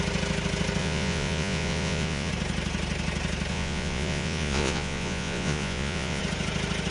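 JCB's diesel engine running steadily at idle with a fast even beat, and one sharp knock about four and a half seconds in.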